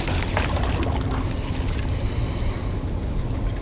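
Small waves lapping against the rocks of a riprap shoreline over a low, steady rumble.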